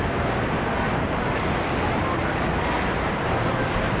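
Steady rushing noise of a cabin cruiser motoring past, its engine and churning wake blended into one even wash of sound.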